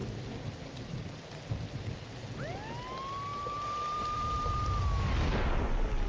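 Heavy rain falling steadily. About halfway through, an ambulance siren rises into one long wail, holds, and falls away near the end, while a deep rumble grows louder.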